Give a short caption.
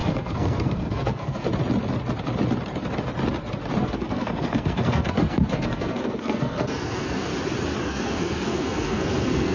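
Rushing muddy floodwater flowing through a street.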